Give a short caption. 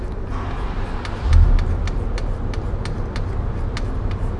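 Stubby 14 mm ratcheting wrench clicking in quick, uneven strings as it tightens the nuts holding the transfer case to the transmission, over a steady low hum.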